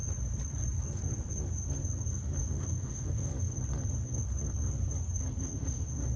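Crickets trilling in one steady, unbroken high-pitched tone, over a low rumble.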